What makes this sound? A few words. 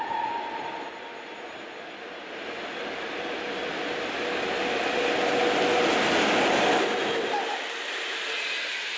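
train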